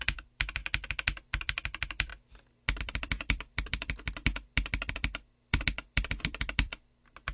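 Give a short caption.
Typing on an MK870 mechanical keyboard fitted with a polycarbonate plate, JWK Black linear switches and DCX ABS keycaps.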